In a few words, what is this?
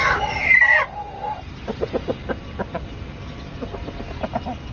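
rooster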